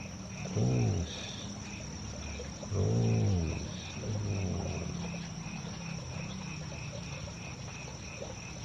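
Night chorus of frogs and insects: a steady high insect trill and rhythmic chirping about three times a second, with two louder low frog croaks, about a second and about three seconds in.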